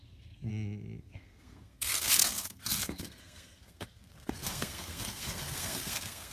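Bubble-wrap packing rustling and crinkling as it is handled and pushed aside by hand, starting with a loud crinkle about two seconds in, then a few sharp clicks and steady rustling near the end. A brief low vocal sound comes about half a second in.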